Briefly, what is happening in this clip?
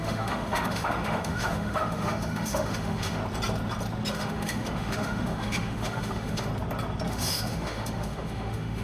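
Case 145 crawler excavator's diesel engine running steadily as the machine travels, with its tracks clinking and clattering over the pavement.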